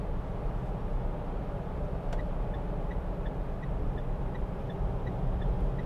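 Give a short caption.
Mitsubishi L200 2.5 DI-D four-cylinder turbo-diesel and road noise heard from inside the cab while driving.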